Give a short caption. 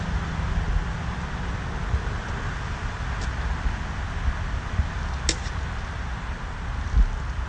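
Wind buffeting the microphone outdoors: a steady, uneven rumble over background noise.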